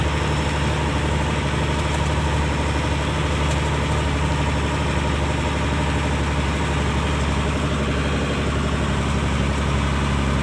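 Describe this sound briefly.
Truck's diesel engine running, heard from inside the cab.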